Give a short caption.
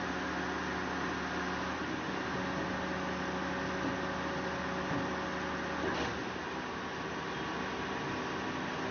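Rear-loader garbage compactor truck running at idle.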